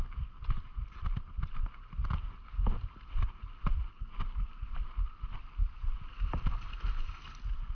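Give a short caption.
Wind buffeting the microphone in irregular low thumps over a steady background noise.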